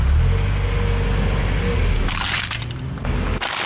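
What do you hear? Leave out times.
A car tyre rolling over aluminium drink cans and crushing them flat: several sudden loud crunches and cracks.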